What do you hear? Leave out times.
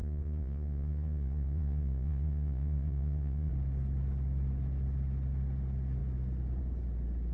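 Car engine running while driving, heard from inside the car with a low steady hum and road noise.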